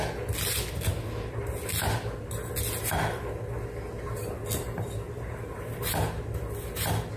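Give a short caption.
Chef's knife chopping an onion on an end-grain wooden cutting board.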